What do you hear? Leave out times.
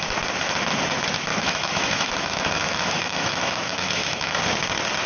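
Firecrackers going off in a rapid, continuous crackle of sharp cracks that keeps up without a break.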